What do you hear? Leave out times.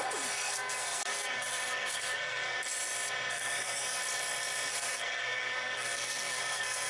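Wood lathe motor running with a steady whine while sandpaper is held against the spinning wooden spindle, the sanding hiss dropping away briefly a few times as the paper is lifted.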